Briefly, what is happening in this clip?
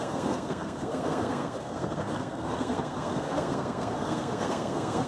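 Passenger train running over a steel truss bridge, heard from an open coach door: a loud, steady rumble of wheels on the rails and girders, with wind buffeting the microphone.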